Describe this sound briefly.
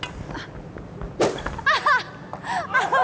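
Badminton rackets striking a shuttlecock during a rally.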